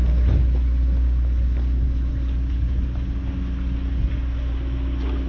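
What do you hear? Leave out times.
Moored passenger ferry's engine running at idle: a steady low drone with an unchanging hum, and a few faint ticks over it.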